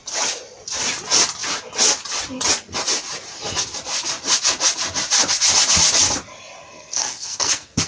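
Paintbrush scrubbing and dabbing paint onto a canvas in quick, irregular scratchy strokes, coming faster and louder in a flurry about four and a half to six seconds in, then a short pause before a few more strokes near the end.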